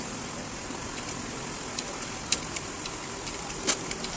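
A spanner clicking against metal as the bolts on a truck brake servo's flange are worked loose: a few light, scattered ticks, the sharpest about three and a half seconds in, over a steady background noise.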